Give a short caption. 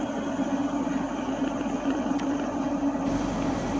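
Passenger train standing at a station platform, humming steadily, with a few faint clicks.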